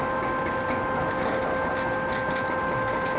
berlin: sonnenallee - A100 - bauabschnitt 16 / federal motorway 100 - construction section 16: demolition of a logistics company
crane with grapple demolishes the building, excavator with mounted jackhammer demolishes building elements, fog cannon produces a curtain of micro droplets that binds dust, noise of different excavators
the motorway will pass at a distance of about 20 meters
the federal motorway 100 connects now the districts berlin mitte, charlottenburg-wilmersdorf, tempelhof-schöneberg and neukölln. the new section 16 shall link interchange neukölln with treptow and later with friedrichshain (section 17). the widening began in 2013 (originally planned for 2011) and will be finished in 2017.
sonic exploration of areas affected by the planned federal motorway a100, berlin.
february 2014